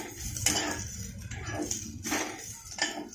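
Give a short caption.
Spatula scraping and knocking against a kadhai in irregular strokes as onion and coconut are stirred while they roast for a masala paste.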